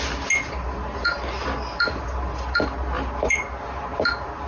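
Metronome clicking steadily at about 80 beats a minute, a higher click marking every fourth beat, faint over a low hum: the count-in before a guitar strumming exercise.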